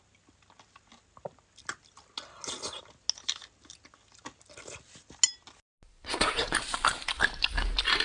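Close-miked eating of beef bone marrow: soft chewing and wet mouth sounds with scattered light clicks of a metal spoon against the bone. About six seconds in, the sound cuts out for a moment, then a much louder, denser run of slurping and chewing begins.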